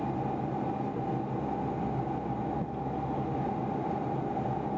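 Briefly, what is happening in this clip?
Steady cabin noise of a jet airliner in cruise flight: the constant rush of engines and airflow, with a steady hum and a whine on top.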